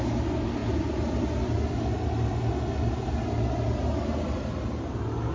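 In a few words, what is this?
machine rumble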